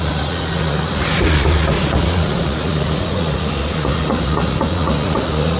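Light knocking on a wooden hotel room door, a quick even run of about six knocks, after a few scattered taps earlier, over a steady low hum.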